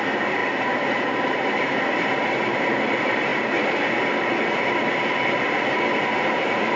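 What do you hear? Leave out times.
Inside an Audi A4 Avant TDI diesel car pulling away and accelerating: the engine note rises in pitch through the gears.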